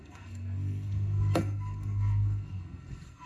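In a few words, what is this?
axe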